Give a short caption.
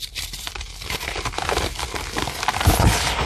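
Soft reformed gym chalk blocks crushed and crumbled in the hands: irregular bursts of crunching and powdery crumbling.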